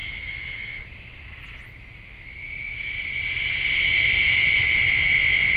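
A night-time chorus of insects trilling steadily in one high pitch, growing louder about two and a half seconds in, then cutting off abruptly about five and a half seconds in and carrying on fainter.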